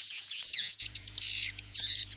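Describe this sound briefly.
Swiftlet calls from a 'suara inap' roosting-call track, the sound played in swiftlet houses to make swiftlets stay overnight.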